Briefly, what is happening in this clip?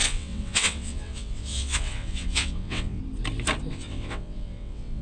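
Unpacking by hand: cardboard packaging and a black plastic fan unit being handled, giving scattered sharp clicks and knocks with short scraping rustles.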